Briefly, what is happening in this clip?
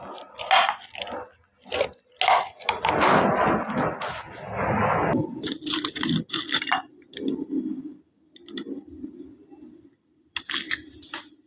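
Clicks, crinkling and rustling of packaging as a plastic tablet tube is opened and a powder sachet is torn and emptied over a glass of water.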